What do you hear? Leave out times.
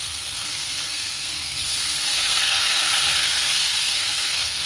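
Tofu frying in hot oil in a wok, a loud steady sizzle.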